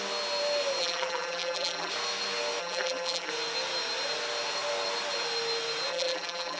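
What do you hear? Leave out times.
Black+Decker Airswivel bagless upright vacuum cleaner running steadily while pushed back and forth over a rug, a constant high whine over the motor.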